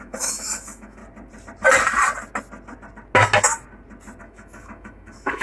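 Kitchenware handling: a bowl and a plastic measuring jug clinking and knocking on a granite countertop, with a single sharp knock about three seconds in as the loudest sound, and a scrape near the end as the jug is picked up.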